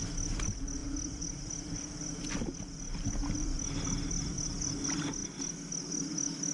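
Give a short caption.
Night chorus of crickets: a steady high trill, pulsing rapidly and unbroken, over a lower wavering pulsing chorus.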